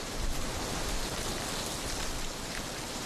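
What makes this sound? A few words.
wind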